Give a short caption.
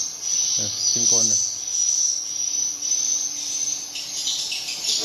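Dense, continuous high-pitched twittering of swiftlets filling a swiftlet house.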